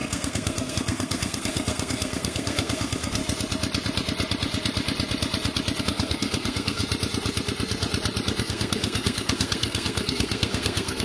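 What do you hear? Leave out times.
An engine running steadily at an even, fast beat that does not change, with faint voices now and then.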